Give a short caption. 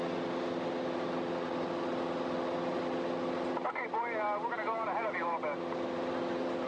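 Steady drone of a light aircraft's piston engine and propeller, heard from inside the cabin, with a strong even hum of several fixed pitches.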